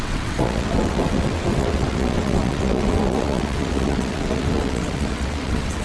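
Steady rain falling, with a low, continuous rumble of thunder.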